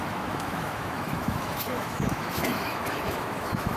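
Outdoor crowd ambience: a steady low hiss, with a few footsteps on paving and faint shuffling near the end.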